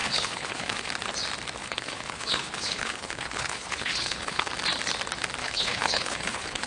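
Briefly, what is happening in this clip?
Steady spring rain falling on woodland and a wet boardwalk.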